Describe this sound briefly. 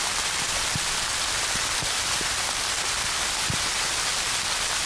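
Steady rain falling: an even, continuous hiss of drops, with a few sharper single drop hits standing out now and then.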